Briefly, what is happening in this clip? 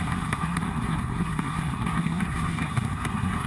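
Jet boat engine running steadily under way, with the hull moving through river water.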